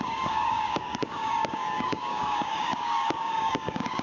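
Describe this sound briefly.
Evolution Fireworks Supersonic screeching cake firing.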